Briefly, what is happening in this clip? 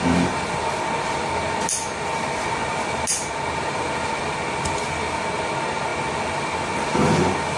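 Steady machine hum with a constant faint whine.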